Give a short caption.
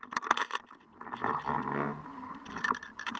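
Underwater camera housing and jig rig rattling, scraping and knocking as the rig is jerked and tugged on the fishing line at depth, in irregular clicks over a steady hiss.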